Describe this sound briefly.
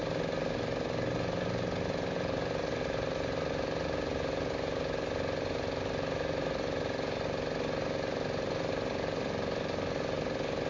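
Small petrol engine of a belt-driven workshop air compressor running steadily.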